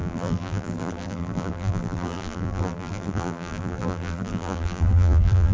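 Footsteps walking through snow, a run of short soft impacts, with a louder low rumble near the end.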